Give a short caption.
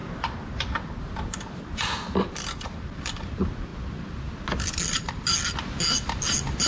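Ratchet wrench clicking in a quick run of about ten strokes, with scattered single clicks and a few heavier knocks of tools on metal.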